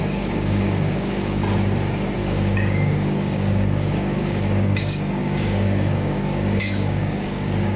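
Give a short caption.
Steady electric hum from the ice cream roll machine, with a regular throb.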